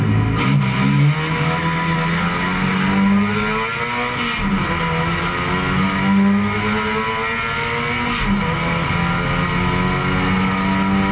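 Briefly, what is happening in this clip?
Race car engine heard from inside the cockpit, held at high revs, its pitch climbing in each gear and dropping sharply at the gear changes.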